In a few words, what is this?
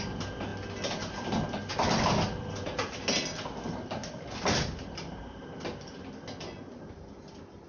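letterpress machine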